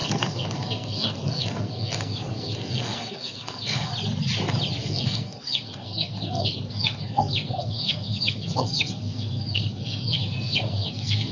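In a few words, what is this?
bird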